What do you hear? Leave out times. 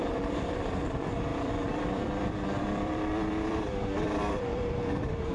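Honda CR250R single-cylinder two-stroke engine running under load close to the camera. Its pitch rises and falls several times as the throttle is worked.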